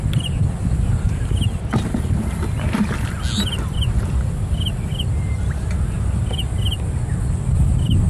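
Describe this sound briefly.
Outdoor rural ambience by a canal.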